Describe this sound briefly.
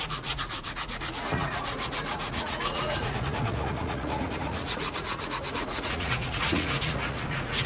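A dense, steady crackle of rapid tiny clicks, with faint low tones underneath.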